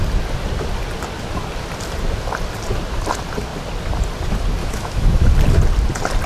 Strzeszynskie Lake, Poznan suburbia - boats in the wind
small, fiberglass boats thumping in the wind at makeshift piers. (sony d50)
Poznań-Jeżyce, Poland, June 2016